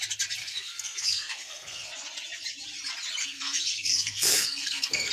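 A flock of budgerigars chattering with many quick high chirps and squawks, with one short sharp knock about four and a half seconds in.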